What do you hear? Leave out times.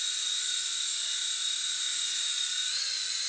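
Small Minion-shaped toy drone's electric rotor motor whining steadily and high-pitched as it hovers. The toy senses objects beneath it and climbs away from them.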